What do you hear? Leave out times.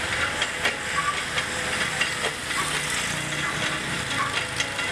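Wheeled excavator's Yanmar diesel engine running steadily, with scattered clicks and knocks over it.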